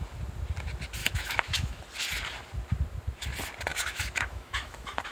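Paper pages of a paperback comic book being turned and riffled by hand: short papery rustles and flicks at irregular moments, a quick run of them about three and a half seconds in, over low handling rumble.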